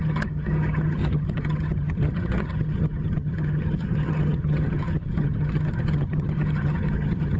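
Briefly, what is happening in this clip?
Mountain bike riding a rough, rocky trail.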